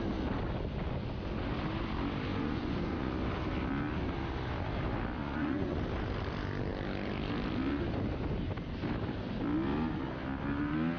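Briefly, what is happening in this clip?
Dirt bike engine running hard under the rider, revving up and falling back again and again as it accelerates and shifts, with more dirt bikes and four-wheelers running around it.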